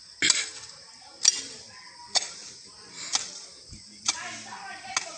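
Garden hoe striking into soil and weeds, about one stroke a second.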